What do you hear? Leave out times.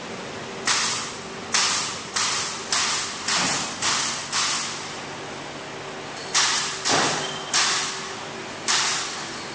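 Climate test chamber machinery humming steadily, with about a dozen short, sharp hisses at uneven intervals, each fading quickly.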